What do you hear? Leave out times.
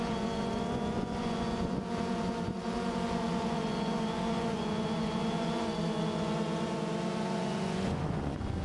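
DJI Phantom 2 quadcopter's four electric motors and propellers whirring in flight, recorded by the camera mounted on the drone itself. It is a loud, steady hum of several pitches, which shift a few times as the motor speeds change.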